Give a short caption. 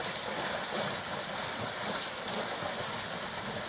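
A large herd of Cape buffalo wading and trampling through a shallow, muddy waterhole: a steady mass of splashing and hoof noise.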